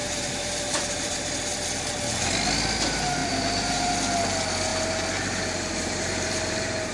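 Engine of a yellow boom crane running under load as it lifts an old truck by a chain. About two and a half seconds in, the rumble deepens and a whine wavers up and down.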